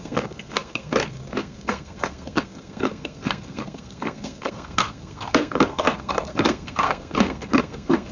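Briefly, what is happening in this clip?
Close-miked crunching of a chalk block being bitten and chewed.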